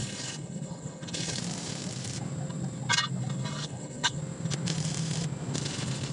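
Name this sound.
arc welder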